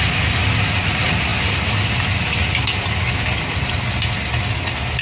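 Squid, onion and bell pepper frying in an aluminium wok, with a steady sizzle as the sauce is poured in over them and a steady low hum underneath. A few light clicks come in the second half.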